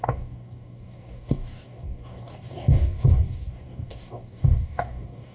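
Wooden spoon stirring and mashing thick semolina fufu in a glass bowl to work out lumps, with dull knocks of the spoon against the dough and bowl every second or so. The loudest two come close together about two and a half seconds in, over a faint steady low hum.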